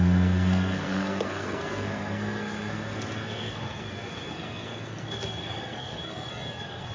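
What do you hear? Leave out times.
Heavy street traffic.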